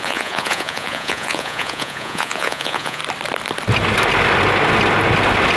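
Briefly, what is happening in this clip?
Rain.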